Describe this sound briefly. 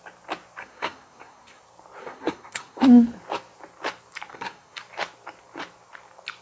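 Close-up chewing of crisp raw vegetables and tofu-skin rolls wrapped with perilla leaves.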